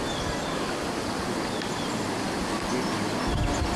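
Rural outdoor ambience: a steady hum of insects with a few faint high chirps, and a brief low thump about three and a half seconds in.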